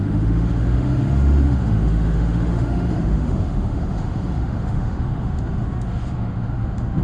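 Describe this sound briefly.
Toyota Hilux pickup being driven, heard from inside the cabin: a steady engine hum and road noise.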